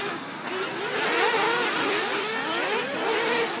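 Several 1/8-scale nitro buggies' small two-stroke glow-fuel engines whining together, their overlapping pitches rising and falling as the cars accelerate and brake around the track.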